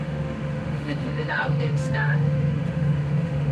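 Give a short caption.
Tractor engine running steadily, heard from inside the cab.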